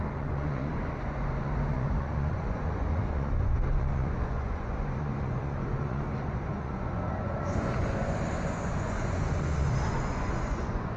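Tour tram rolling along with a steady low rumble and hum. About two-thirds of the way through, a steady hiss starts and then stops just before the end.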